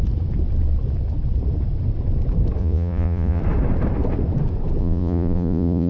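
Volcanic eruption: a deep, steady rumble from the vent, with a brighter rushing surge about three seconds in and faint scattered crackles.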